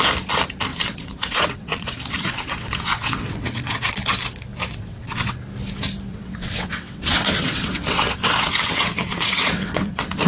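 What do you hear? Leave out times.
Thin printed paper being torn by hand into small pieces, with crinkling rustles as it is handled.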